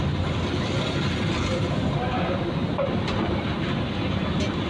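Low steady hiss with a few light clicks and knocks from kitchenware, the sharpest about three seconds in and another near the end.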